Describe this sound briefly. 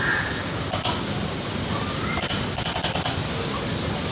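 Computer keyboard typing in short, irregular bursts of quick keystrokes, with single clicks in between.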